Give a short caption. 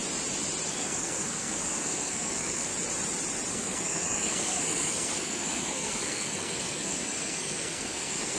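A river in flood rushing and churning as it pours over and through a bridge: a loud, steady rush of water.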